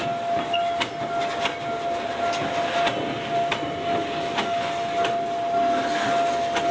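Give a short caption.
Train of steel ladle cars hauled by an SY steam shunting locomotive rolling past on rails: a steady rumbling rattle with frequent irregular metallic clanks and knocks, and a steady thin high whine.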